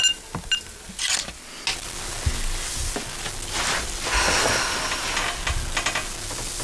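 A phone alarm's repeating beeps cut off just after the start as it is switched off. Quiet handling sounds follow: a few light clicks and soft rustling.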